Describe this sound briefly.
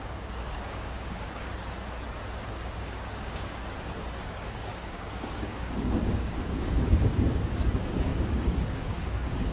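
Steady rain falling.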